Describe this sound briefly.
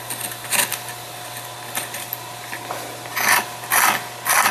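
X-Acto knife blade scraping rough dried binding glue off the spine edge of a stack of paper pages, so that no snag will tear a page as it comes out. Short scratchy strokes.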